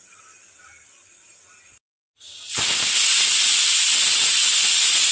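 Aluminium pressure cooker on a gas stove hissing steadily with escaping steam, a sign it is up to pressure while cooking dal. The hiss comes in suddenly a little under two and a half seconds in, after a brief silence.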